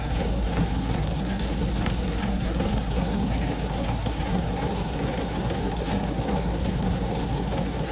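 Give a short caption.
Inboard diesel engine of an Akerboom 38 motor boat idling steadily just after starting.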